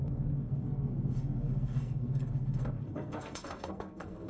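A stock car's engine idling with a steady low drone. From about three seconds in, quick metallic clicks and rattles of seat-harness buckles and latches come in as the passenger is strapped in.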